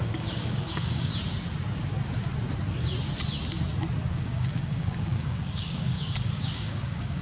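Outdoor ambience: short high chirps roughly every second over a steady low rumble, with a thin steady high tone and a few faint clicks.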